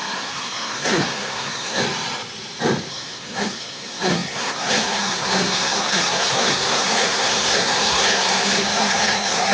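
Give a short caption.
Riding on the train behind the 1887 Beyer Peacock L&Y Class 25 0-6-0 steam locomotive No. 52044, with a steady rumble of wheels on the rails until a sudden cut.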